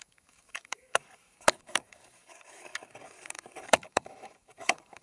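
Camera handling noise: a run of sharp clicks and knocks with rustling as the camera is moved about. The loudest knocks come about one and a half seconds in and about four seconds in.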